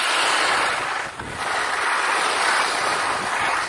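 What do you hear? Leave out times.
Skis sliding and scraping over packed snow during a downhill run, a continuous rushing hiss that swells and eases as the skier turns.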